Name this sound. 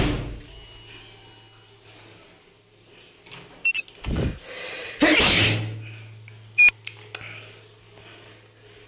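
door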